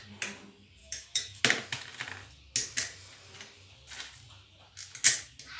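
Irregular sharp clicks and taps of small parts being handled on a ceiling fan motor as the capacitor and its wires are fitted, the two loudest near the end.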